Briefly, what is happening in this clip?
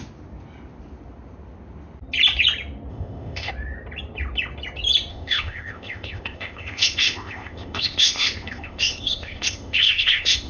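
Budgerigar chirping.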